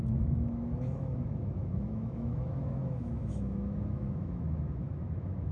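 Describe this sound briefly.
Steady drone of a car's tyres and engine heard from inside the cabin while driving, with a person's voice rising and falling over it now and then.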